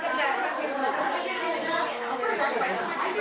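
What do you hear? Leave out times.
A crowd of women's voices chattering at once, several talking over one another, with the echo of a large hall.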